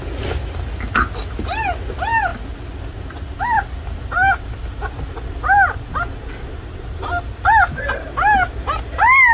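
A young kitten, about six weeks old, mewing repeatedly: about a dozen short, high mews, each rising then falling in pitch. The mews come louder and closer together near the end.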